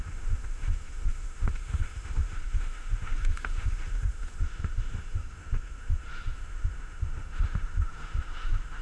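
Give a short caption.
Wind buffeting the handlebar-mounted camera's microphone while riding a mountain bike at speed on pavement: an irregular low rumble and thumping, with a few sharp clicks and rattles from the bike.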